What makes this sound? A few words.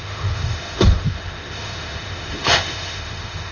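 hand slap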